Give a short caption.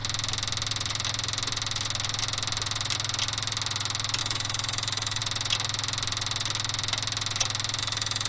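A steady mechanical hum that doesn't change, with a few faint clicks now and then from a wrench on the fuel line fittings.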